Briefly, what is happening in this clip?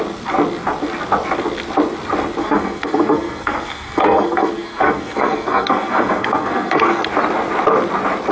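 Irregular clicks and knocks from hands working a cold laminating machine while its pressure knobs are turned down onto the rollers.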